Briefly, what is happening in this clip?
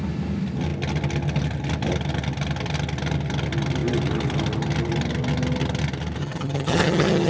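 Naturally aspirated Mast Motorsport LS7 V8 in a drift car.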